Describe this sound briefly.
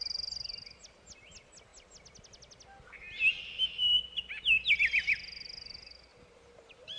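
Several songbirds singing: short chirps, quick trills and whistled notes in phrases with pauses between them, over a faint steady background hiss.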